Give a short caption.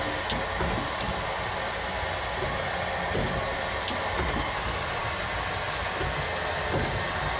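Depositor machine running through its cycle: a steady mechanical hum from the belt-driven drive.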